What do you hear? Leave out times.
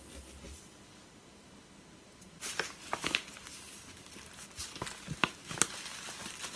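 Paper flour bag crinkling and rustling as flour is tipped out of it into a plastic measuring jug, in scattered crackles.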